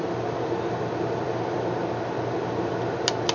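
Steady fan-like room hum, with two brief clicks about a second apart near the end as hands press and adjust a foil sticker on a spiral planner page.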